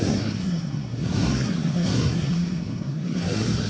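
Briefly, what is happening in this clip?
Royal Enfield Himalayan 450's single-cylinder engine running.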